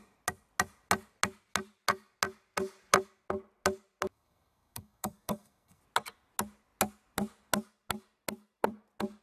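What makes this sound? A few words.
axe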